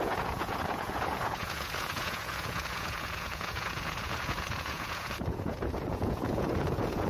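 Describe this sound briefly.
Motorboat running fast across open water: wind buffeting the microphone over the rush of the wake and spray and the engine's drone. The mix of noise shifts abruptly several times.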